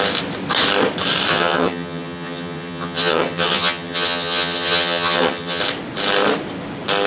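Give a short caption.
High-voltage arc from a microwave oven transformer's roughly 2000-volt output burning into a microwave display circuit board: a crackling buzz.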